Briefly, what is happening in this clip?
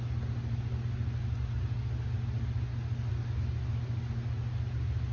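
A steady low mechanical hum runs throughout.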